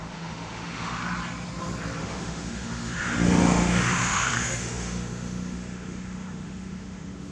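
A motor engine passing by: a steady droning hum that swells to its loudest about three and a half seconds in, then fades back.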